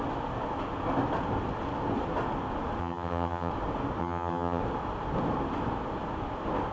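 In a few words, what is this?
electric train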